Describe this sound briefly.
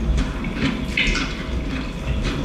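Close-up wet chewing and mouth sounds of someone eating a forkful of ackee and saltfish with pasta, with many small clicks and smacks.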